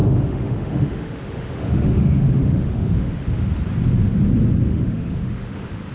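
Thunder rumbling in a long roll that swells twice and dies away near the end, over the steady hiss of rain.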